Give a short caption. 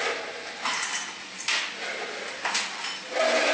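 Kitchen utensils and dishes being handled on a counter: a few separate light knocks and clicks.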